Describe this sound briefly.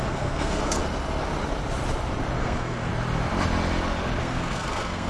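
TVS Apache 200 motorcycle's single-cylinder engine running steadily under way, heard from the rider's seat with wind and road noise rushing over the microphone.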